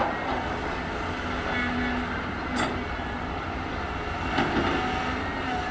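Volvo crawler excavator's diesel engine running under load with a steady hydraulic whine as the boom and bucket work a high earth wall, broken by a few brief sharp metal clanks: one at the start, one about three seconds in, one near the end.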